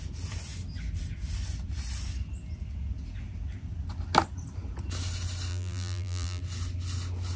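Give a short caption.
Small paint roller rubbing over rough cinder block in quick repeated strokes as it applies paint, faint against a steady low hum.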